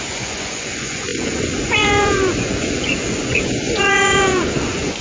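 A domestic cat meowing twice, about two seconds apart, each meow short and dropping slightly in pitch at the end.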